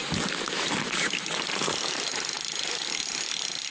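Spinning reel's drag ticking rapidly as a hooked lake trout pulls line off against 8-pound test, with a few soft knocks from handling the rod.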